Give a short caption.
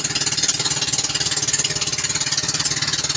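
Outrigger bangka boat's engine running steadily at cruising speed, a loud rattling drone.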